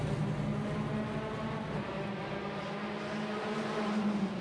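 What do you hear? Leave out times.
Maserati Tipo 61 Birdcage's 2.9-litre straight-four racing engine revved several times, its pitch rising and falling.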